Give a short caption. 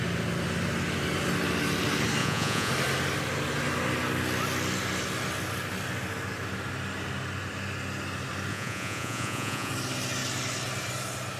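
Boeing 777-300ER's twin GE90 jet engines running at taxi idle: a steady low drone under a broad hiss, swelling a couple of times along the way.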